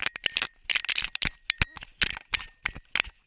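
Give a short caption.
Rapid, irregular rattling and clinking from a camera rig and collar gear strapped to a running golden retriever puppy, jolted with each stride.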